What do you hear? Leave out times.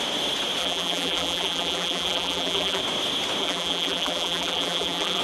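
Pilfer-proof cap making machinery running.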